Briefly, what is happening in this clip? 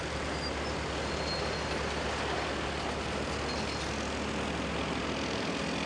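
Steady engine noise of heavy road-works machinery and trucks running, with a constant rumble of traffic.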